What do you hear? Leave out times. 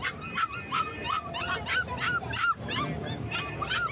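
Dogs yelping and whimpering.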